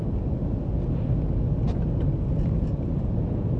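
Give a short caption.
Steady low rumble of vehicle engine and tyres driving on a snow-covered road behind a snowplow truck, with a few faint ticks.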